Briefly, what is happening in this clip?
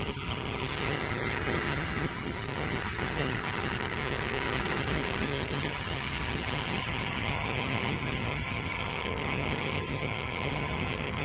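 Traffic noise from a slow convoy of cars and motorcycles on a motorway: continuous engine and tyre noise with a low rumble and a steady tone running through much of it.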